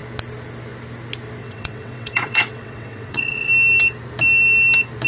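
Microswitch clicking as its lever is pressed and released, then a multimeter's continuity beeper sounding three times, a steady high beep of under a second each time the switch is held closed: the cleaned contacts are conducting.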